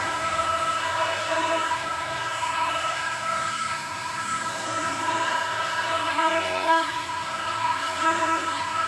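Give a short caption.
Gas hedge trimmer's small two-stroke engine running at high throttle.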